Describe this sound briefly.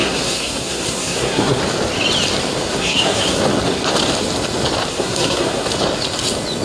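Raw cashew nuts in their shells roasting on an open fire, with scattered small crackles and pops as the shells burst, over a steady rushing noise.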